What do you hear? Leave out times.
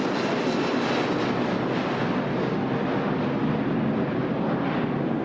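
Boeing 757-300 jet engines at takeoff power as the airliner rolls and climbs out.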